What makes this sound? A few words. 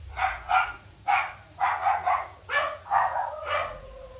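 dog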